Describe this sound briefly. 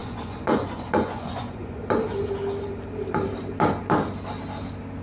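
Marker pen writing on a whiteboard: about ten short scratchy strokes and taps at uneven intervals as words are written out.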